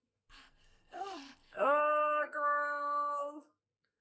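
A woman's voice: a sharp breath and a short rising-and-falling cry, then a long wail held at one steady pitch for about two seconds, with a brief break partway through.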